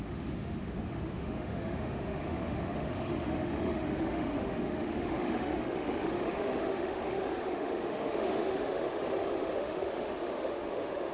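SEPTA Market-Frankford Line subway train running through the tunnel station: a loud, steady rumble of steel wheels on rail, swelling slightly midway.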